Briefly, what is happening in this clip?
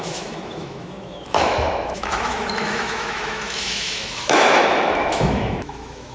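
Curling-like sport stocks (Eisstöcke) thrown on a hard hall floor.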